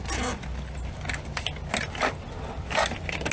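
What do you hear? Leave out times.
Gloved hands handling a salt spreader's wiring harness and plastic zip ties along a truck frame: scattered clicks, light rattles and rustling over a steady low hum.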